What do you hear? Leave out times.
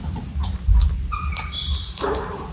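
A pet monkey giving a few short, high squeaks, among scattered light knocks and clicks.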